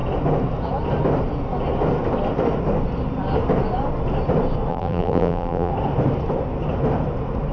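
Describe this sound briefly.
Running noise heard inside the motor car of a 681 series limited express train at speed: a steady rumble of wheels on rail and running gear.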